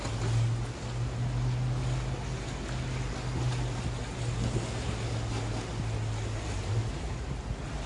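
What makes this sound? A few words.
boat engine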